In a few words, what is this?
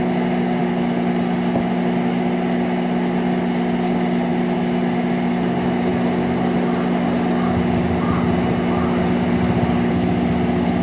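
hum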